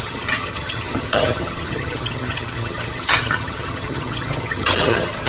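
Mutton curry bubbling steadily in a karahi, over a low steady hum, with three sharp clicks or knocks about two seconds apart.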